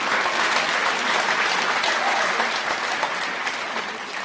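Crowd applauding a player's introduction, the clapping slowly dying away toward the end.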